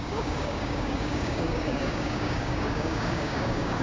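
Steady street noise: a low rumble of traffic and vehicle engines, with indistinct voices of a crowd talking beneath it.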